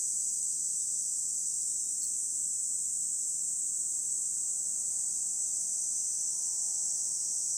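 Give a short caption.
Steady, high-pitched chorus of cicadas droning without a break.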